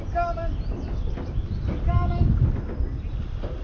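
A few short, pitched animal calls, each lasting a fraction of a second, over a steady low rumble.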